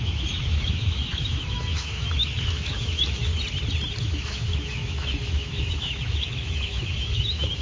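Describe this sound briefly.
A large flock of young domestic ducks peeping and calling together: a dense, continuous chorus of many short high-pitched calls.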